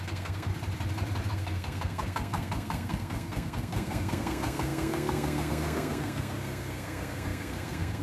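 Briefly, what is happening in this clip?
Engines running steadily at low speed: the single-cylinder diesel of a homemade three-wheeled công nông farm truck, loaded with bricks, chugging along slowly, together with the motorbike following it.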